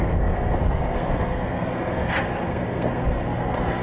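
Truck engine running steadily, heard from inside the open cargo bed, with a few light knocks and rattles from the bed.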